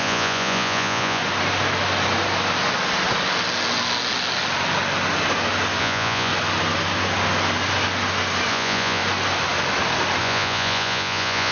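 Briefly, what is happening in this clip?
Engines of several combine harvesters running steadily as the machines move around a dirt arena, with a low hum under a constant hiss of noise and no clear crashes.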